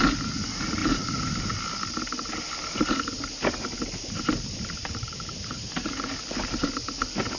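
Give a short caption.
Bicycle rattling and its tyres rumbling over a bumpy, leaf-covered dirt trail, picked up through a handlebar-mounted camera, with frequent sharp knocks from bumps and some wind on the microphone.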